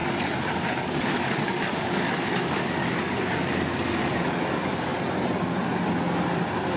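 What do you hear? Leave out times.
Kubota DC-105X rice combine harvester running steadily under load while cutting and threshing: a diesel engine hum under the constant rattle and whir of the cutter and threshing drum.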